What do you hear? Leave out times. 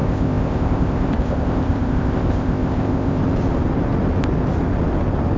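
BMW R 1250 GS Adventure's boxer-twin engine running under way, mixed with heavy wind and road noise.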